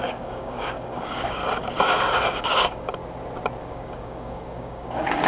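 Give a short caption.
Arc welding on a motorcycle frame.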